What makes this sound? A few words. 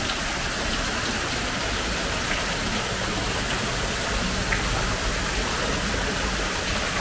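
waterfall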